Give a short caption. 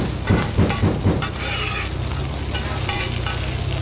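Hoi tod batter frying in hot oil in a wide black pan, sizzling steadily, while a metal ladle and spatula scrape and clack against the pan over and over as the batter is pushed and turned. A low steady hum runs underneath.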